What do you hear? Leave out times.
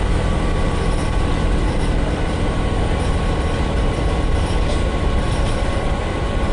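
Interior sound of a Scania Omnicity single-deck bus's rear-mounted diesel engine pulling hard on the road, heard from the rear seats: a steady low rumble with a faint whine that shifts in pitch.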